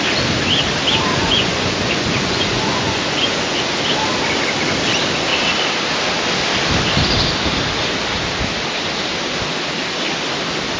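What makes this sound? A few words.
outdoor ambience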